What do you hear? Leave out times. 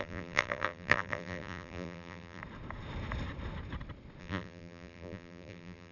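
Handling noise from a hand-carried camera jostled on a walk.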